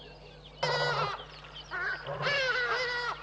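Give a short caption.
Wild birds calling over one another, with a steady background of smaller bird calls.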